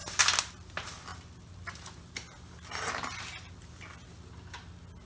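A low steady hum with a few light clicks and a short rustle, made by someone handling the pit bike; its engine is not running yet.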